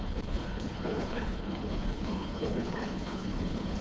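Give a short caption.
Diesel railcar running along jointed track, heard from the cab: a steady low running drone with irregular clacks of the wheels over rail joints.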